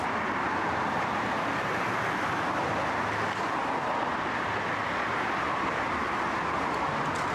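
Steady traffic noise, an even continuous rush with no breaks.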